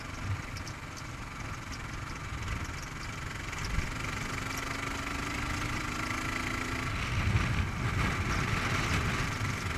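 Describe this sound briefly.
Kawasaki KLR 650's single-cylinder engine running as the motorcycle rides along a road, mixed with wind and road noise.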